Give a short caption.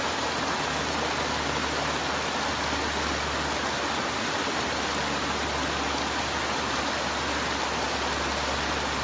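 Steady rush of water tumbling over rocks in a stream.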